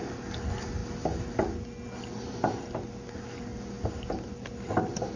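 Scattered light clicks and taps of a metal end cap being unscrewed by hand from a waterjet intensifier's high-pressure cylinder, with the check valve assembly coming out with it, over a faint steady hum.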